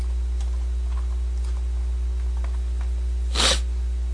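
Steady low electrical hum on the microphone, with a few faint clicks and one short swishing noise a little over three and a half seconds in.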